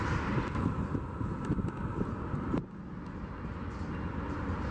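Steady rumble of vehicles, dropping suddenly a little under three seconds in.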